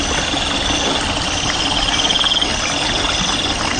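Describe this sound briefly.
Night insects chirping in an even, repeating rhythm, several chirping at once at different pitches.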